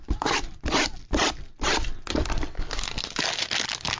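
Trading-card hanger boxes being torn open by hand: a quick string of tearing, crinkling and crunching noises of cardboard and wrapper.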